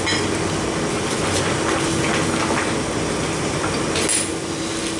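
Utensils clinking against bowls and the hot pot, a few light clinks and one sharper one about four seconds in, over a steady background hum.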